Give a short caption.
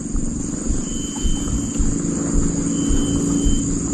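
Tropical insects chirring steadily in a high, even drone.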